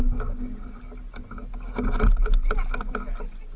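Fishing reel being wound in on a jigging rod, a rapid run of irregular clicks over a steady whir, loudest about one and a half seconds in.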